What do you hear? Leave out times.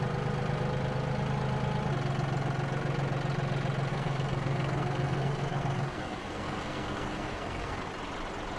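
John Deere tractor's diesel engine running steadily.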